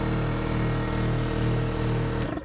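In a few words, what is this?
lawn mower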